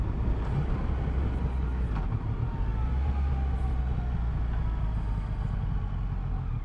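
Yamaha Tracer 900 GT's three-cylinder engine running steadily under way, still on its stock exhaust, heard over steady road and wind noise.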